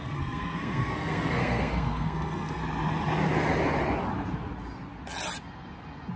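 Road traffic going by, with a vehicle engine humming close by; it fades out about four and a half seconds in. Near the end comes a short, sharp scrape, as of a steel trowel on a clay tile.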